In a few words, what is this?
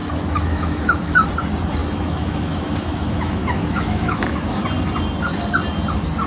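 puppy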